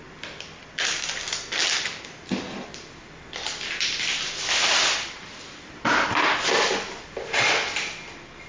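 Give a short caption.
Irregular bursts of rustling and crinkling handling noise.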